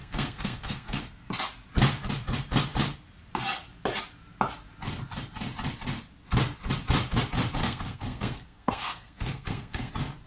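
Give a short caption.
Chef's knife chopping fresh parsley on a wooden cutting board.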